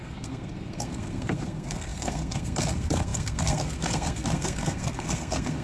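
Quick, irregular clicking and knocking from the washing machine's corrugated plastic drain hose being handled and worked onto the drain valve outlet. The clicks thicken from about one and a half seconds in and die away near the end.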